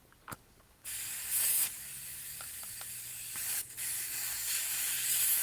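Compressed air hissing out of a motorcycle tyre through the valve head of a compressor tyre-inflator gun. The hiss starts about a second in, dips briefly near four seconds and cuts off sharply at the end, as the tyre loses pressure and the gauge falls.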